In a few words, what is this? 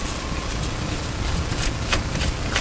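screwdriver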